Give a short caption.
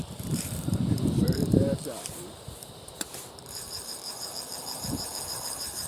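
Fishing reel being cranked in spells, its gears and ratchet giving a high, rattling buzz that starts and stops several times.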